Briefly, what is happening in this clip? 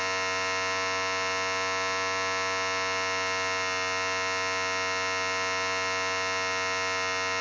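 Electric hair clipper running continuously, a steady buzz that holds the same pitch and level throughout.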